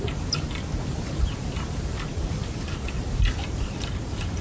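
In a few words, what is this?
silence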